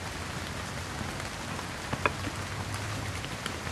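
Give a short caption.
Steady rain falling.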